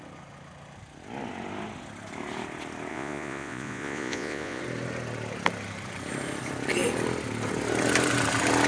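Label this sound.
vehicle engine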